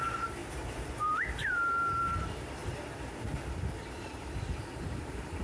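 A male cockatiel whistles twice: each call is a quick rising note that drops back and holds a level tone for about a second. A steady hiss follows.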